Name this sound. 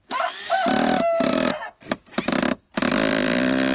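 cordless drill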